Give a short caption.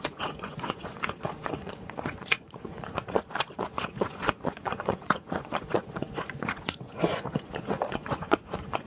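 Close-miked eating sounds of a person chewing spicy stir-fried gopchang (intestines) with chewy Chinese glass noodles.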